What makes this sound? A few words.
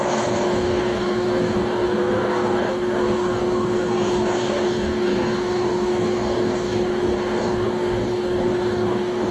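race car engine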